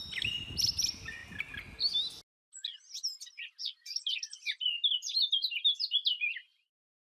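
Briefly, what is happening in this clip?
A run of different animal calls.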